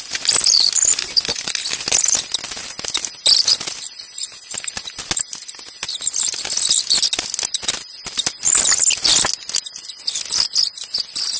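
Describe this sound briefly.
Plastic LEGO pieces clicking and clattering as they are sorted on a hard tabletop and pressed together by hand, in irregular spells of small clicks with quieter gaps between.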